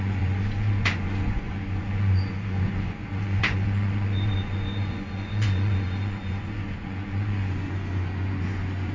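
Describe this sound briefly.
Otis inverter-driven passenger lift travelling down: a steady low hum with a rushing sound, and a scattered run of sharp clicks and knocks from the car as it descends.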